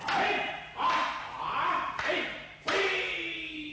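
Loud shouted kiai as two aikido practitioners strike wooden bokken together in a paired sword exercise (kumitachi), with several sharp knocks. The last shout is long and falls in pitch, fading near the end.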